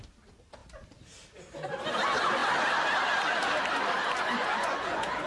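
Studio audience laughing loudly, starting about one and a half seconds in after a quieter moment and going on steadily.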